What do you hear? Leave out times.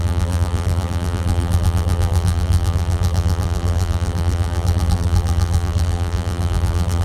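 Briggs & Stratton twin-cylinder engine with a double carburettor setup, mounted in a Nieuport 11 replica, running at a steady speed and turning its propeller, with a fast, even firing beat throughout.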